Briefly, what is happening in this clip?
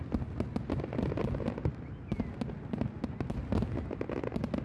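Fireworks display.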